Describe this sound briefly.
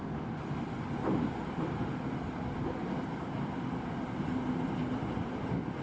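TU2 narrow-gauge diesel locomotive rolling slowly toward and past, its diesel engine running steadily.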